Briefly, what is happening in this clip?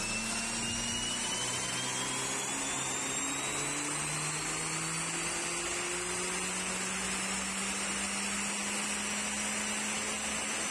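Perodua Myvi's turbocharged K3 four-cylinder engine running hard under load on a chassis dyno, its pitch climbing and dropping slowly several times as the revs rise and fall, with a high whine following the revs.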